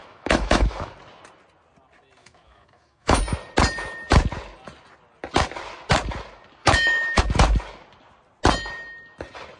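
About eleven 9mm pistol shots fired in quick pairs and short strings, with a silent gap of about two seconds after the first pair while the shooter moves. Several hits on steel targets ring out with a short metallic clang.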